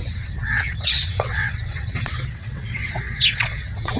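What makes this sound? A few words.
bird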